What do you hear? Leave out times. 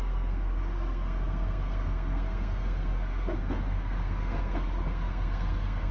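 Diesel railcar heard from the driver's cab, pulling away from a station: a steady low engine rumble, with a faint rising whine as the train gathers speed.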